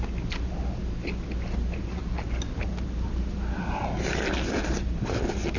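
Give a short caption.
A person chewing and eating food at close range, with scattered light clicks of chopsticks and spoon against dishes.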